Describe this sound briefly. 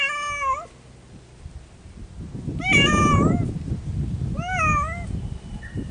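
Cat meowing repeatedly.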